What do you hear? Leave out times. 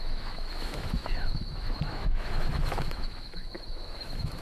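A steady, high-pitched chorus of crickets, with irregular footsteps swishing through tall dry grass.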